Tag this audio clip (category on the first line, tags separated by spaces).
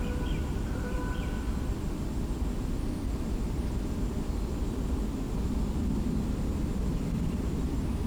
Soundscapes > Nature
artistic-intervention weather-data sound-installation Dendrophone field-recording alice-holt-forest nature data-to-sound raspberry-pi modified-soundscape natural-soundscape phenological-recording soundscape